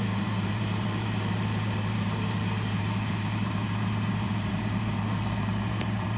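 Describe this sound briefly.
Truck diesel engine running steadily with a low, even hum.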